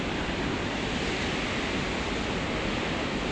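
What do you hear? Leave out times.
Steady rush of Athirappilly Falls, a large waterfall on the Chalakudy River.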